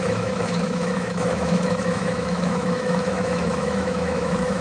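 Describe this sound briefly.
Electric drum-style chicken plucker running with a steady hum while a scalded bird tumbles against its rubber fingers.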